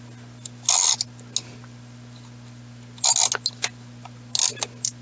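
Tape runner drawn across the back of a paper piece: one short rasp about a second in, then several quick scraping strokes with small clicks in the last two seconds.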